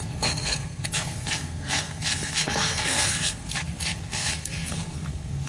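Handling noise from setting a bamboo-and-scissors bird trap: a string of light clicks and scrapes as bamboo sticks and metal scissors are placed and adjusted on dry dirt, with one sharp click about two and a half seconds in.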